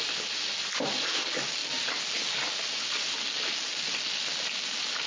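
Food sizzling on a hot cast-iron griddle pan: a steady frying hiss from mushrooms cooking on the pan, with a few light clicks.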